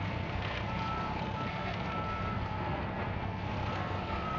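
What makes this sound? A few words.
locomotive horn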